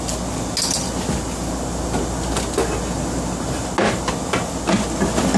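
Power cord being handled and plugged into a rack network switch: scattered light clicks and knocks of the plug and cable, the sharpest about three and a half seconds in, followed by a few smaller clicks.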